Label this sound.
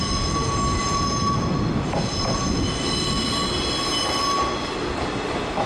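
train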